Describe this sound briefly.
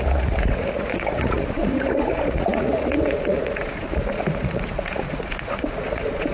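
Underwater sound picked up by a submerged camera.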